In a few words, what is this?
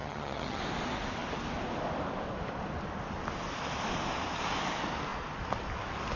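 waves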